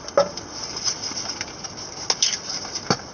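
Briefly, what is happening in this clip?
Hands handling a cardboard knife box and a nylon belt sheath: scattered rustles, scrapes, taps and sharp clicks.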